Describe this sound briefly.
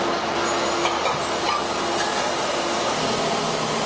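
Compressed-air spray gun hissing as it coats aluminium pans, over the steady hum of a spray-booth extraction fan.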